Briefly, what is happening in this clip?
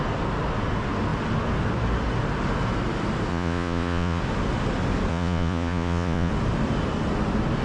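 Steady city traffic noise, a dense wash of road vehicles.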